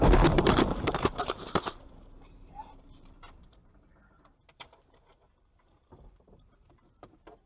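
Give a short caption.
Car crash heard from inside a Lada's cabin.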